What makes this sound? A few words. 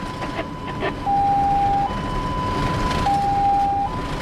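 siren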